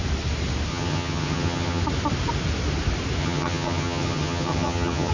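Backyard hens clucking: short quiet clucks in small clusters of two or three, over a steady low rumble.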